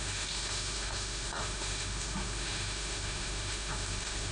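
Bacon and mushrooms sizzling steadily in a covered frying pan on a gas burner, with scattered small pops of spitting fat and one sharper click about one and a half seconds in.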